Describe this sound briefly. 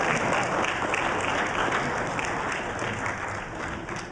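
Audience applauding.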